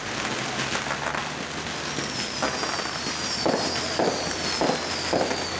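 Fireworks display: a steady crackle of bursting shells, with a run of about six sharp bangs in the second half and high whistles falling in pitch over them.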